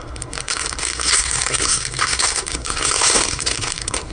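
Foil wrapper of a 2020 Bowman Draft trading-card pack being torn open and crinkled by hand, starting about a second in and loudest near the end.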